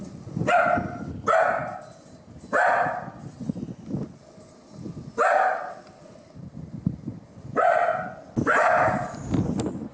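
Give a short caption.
A dog barking: six single barks at uneven intervals.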